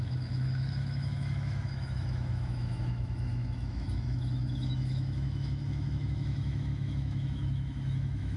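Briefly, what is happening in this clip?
Tank engines running loud and steady with the rumble of tracks.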